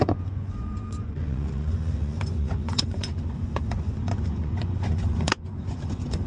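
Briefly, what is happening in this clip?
Plastic kick-panel and door-sill trim of a 2022 Toyota Sienna being handled and pressed by hand, giving scattered sharp clicks and snaps of plastic and trim clips over a steady low hum.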